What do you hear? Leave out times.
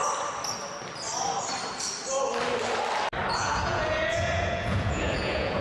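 Basketball game in a large echoing sports hall: players and the bench shouting.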